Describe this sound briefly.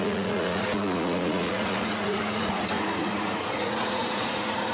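Morphy Richards Ultralight bagged upright vacuum cleaner running steadily as it is pushed over carpet, its motor giving a steady hum with a faint high whine.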